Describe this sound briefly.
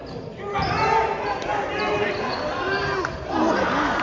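A basketball being dribbled and bouncing on a gym floor during play, with voices throughout and the echo of a large hall.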